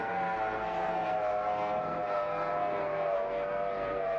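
Racing powerboat engine running flat out as the boat planes past, a steady loud engine note that slowly drops in pitch as it moves away.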